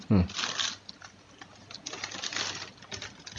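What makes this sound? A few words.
plastic packaging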